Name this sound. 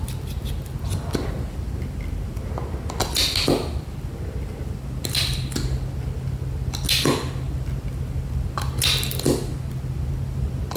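lip gloss tube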